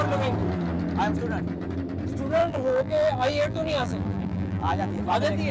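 People talking close by, over a steady low hum.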